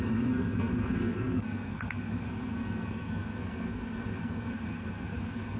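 Steady low rumble, like a vehicle in motion, with two short high beeps about two seconds in.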